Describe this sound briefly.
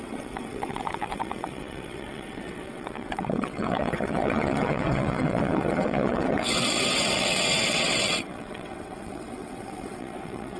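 Scuba regulator breathing underwater, heard through a GoPro housing.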